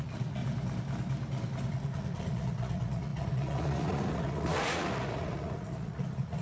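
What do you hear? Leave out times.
Harley-Davidson Road Glide Special's fuel-injected Twin Cam 103 V-twin idling steadily through a Vance & Hines X-pipe and slip-on mufflers, pretty loud.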